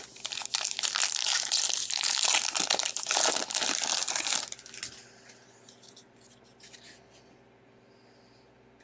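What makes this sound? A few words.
card pack wrapper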